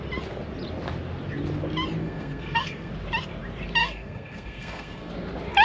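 Calico cat meowing in a series of short calls, about one every half second to second, the last two near the end the loudest.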